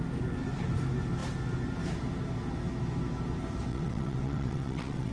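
Steady low hum and rumble of convenience-store background noise, with a few faint clicks and taps.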